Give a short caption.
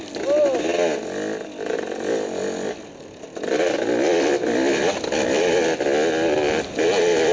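Dirt bike engine revving in repeated bursts as the throttle opens and closes, the pitch rising and falling, with short quieter dips between bursts.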